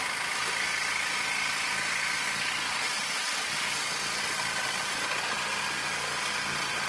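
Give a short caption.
Reciprocating saw with a metal-cutting blade cutting out old window framing: a few short knocks and brief bursts first.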